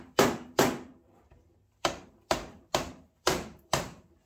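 Rubber mallet striking the aluminium crankcase of a 1989 Suzuki LT250R two-stroke engine, nine blows: three about 0.4 s apart, a pause of about a second, then six more at about two a second. The case halves are not splitting because a bolt has been left in.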